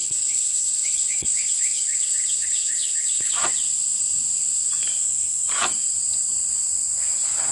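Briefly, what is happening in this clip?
Insects droning steadily at a high pitch, with a run of quick repeated chirps a few times. Scattered sharp knocks.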